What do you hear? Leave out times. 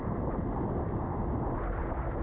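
Fishing boat running at speed: a steady motor drone under the rush of water from the wake and wind buffeting the microphone.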